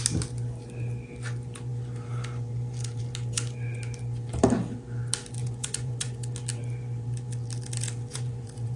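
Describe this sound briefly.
Small scattered clicks, ticks and scrapes of hand tools working at a Galaxy S8's cracked screen and frame.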